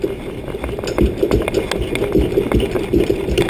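Irregular clicking and scraping as the protective cap is twisted off the condenser fan motor by hand, with one sharp click about one and a half seconds in.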